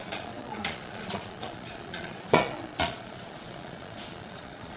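Metal rod clinking and knocking against the concrete drain opening as it is jabbed down to clear a clogged canal: a few light knocks, then two louder ones about two and a half and three seconds in.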